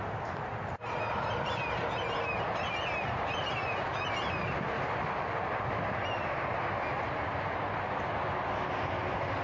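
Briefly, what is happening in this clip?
Steady outdoor background noise.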